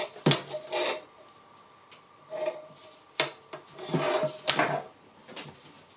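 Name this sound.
sanding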